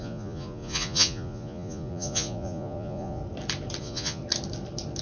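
Cooked crab shell cracking and crunching as it is broken apart by hand: a string of sharp, irregular crackles, loudest about a second in.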